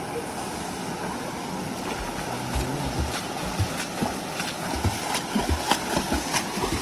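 Steady rush of small waterfalls pouring into a rock pool, with a swimmer's overarm strokes slapping and splashing the water from about two and a half seconds in, the splashes coming closer together towards the end.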